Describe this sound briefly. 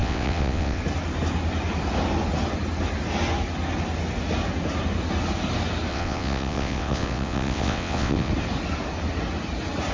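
Container flat wagons of a freight train rolling past close by: a steady, loud low rumble of wheels on rail with occasional clicks over the rail joints.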